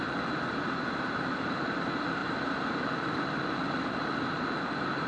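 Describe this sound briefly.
Helicopter in flight heard from inside the cabin.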